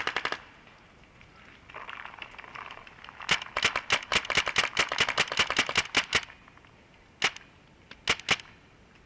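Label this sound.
paintball marker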